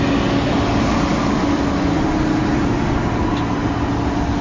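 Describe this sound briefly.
Large diesel tractor engines working under load while pushing and hauling chopped corn silage on a silage pile.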